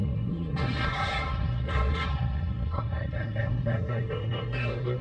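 Vehicle horns sounding from passing convoy vehicles: a long blast about a second in, a second blast about two seconds in, then a run of short rhythmic toots, over the steady low rumble of engines driving by.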